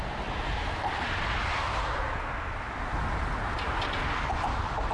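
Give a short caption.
Wind buffeting the microphone, with rolling noise, while riding a bicycle.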